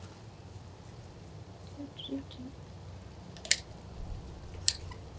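Poultry shears cutting through a raw chicken's ribs and skin along the backbone: faint crunching snips, with two sharp clicks of the blades near the end.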